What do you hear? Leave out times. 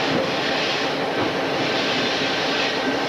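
Diesel locomotive running steadily as it rolls along, heard from its outside walkway: a constant engine hum under an even rushing noise.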